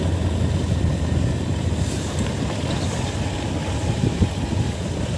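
Wind buffeting a phone's microphone while walking: a steady, fluttering low rumble with an even hiss above it.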